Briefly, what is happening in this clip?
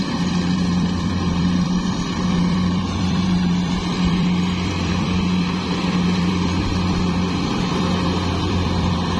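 Kubota DC-70 Plus combine harvester running steadily under load while cutting rice, its diesel engine and machinery giving a constant low hum.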